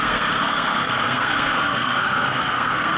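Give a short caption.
Enduro motorcycle engine running steadily while being ridden, with riding noise mixed in.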